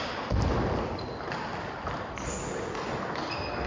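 Table tennis ball struck once as a rally ends, then a loud low thump about half a second in. After that, the sports hall's reverberant background with a few short high squeaks.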